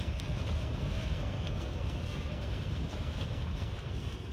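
Wind buffeting the microphone in a dense low rumble, over a steady hiss of wind and choppy, whitecapped water.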